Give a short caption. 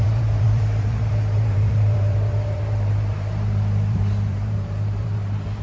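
Steady low hum of an idling engine.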